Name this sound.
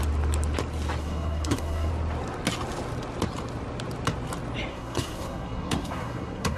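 garden cultivator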